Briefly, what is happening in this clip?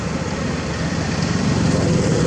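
Motor vehicle engines running with road traffic passing, a steady low hum that swells louder a few times.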